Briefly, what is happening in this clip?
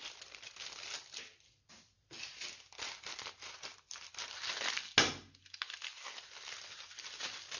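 Thin clear plastic bags crinkling as they are squeezed and shaken out, in irregular bursts, with small plastic pieces (beads and cut straw bits) pouring out of them into a glass bowl of slime.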